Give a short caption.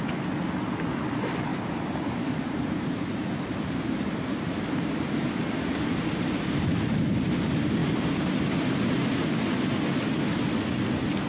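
Wind buffeting the microphone.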